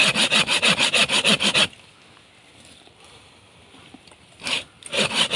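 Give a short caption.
Folding hand pruning saw cutting into living wood at the base of a small tree, in quick, even back-and-forth rasping strokes.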